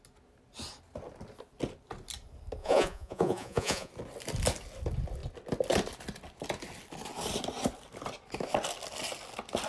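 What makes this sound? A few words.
card packs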